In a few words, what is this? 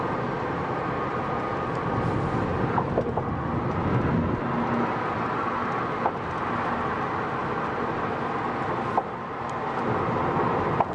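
car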